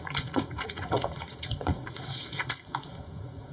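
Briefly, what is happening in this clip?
Close-miked wet chewing of seafood.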